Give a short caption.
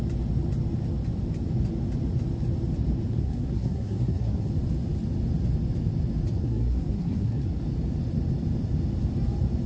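Steady cabin noise of a Boeing 767-400ER airliner in flight, heard from a window seat beside the wing: a low rumble with airflow hiss.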